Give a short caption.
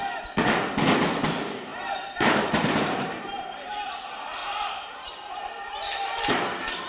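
Basketball bouncing repeatedly on a wooden sports-hall court during play.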